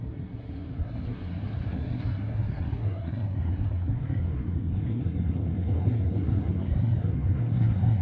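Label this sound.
vehicle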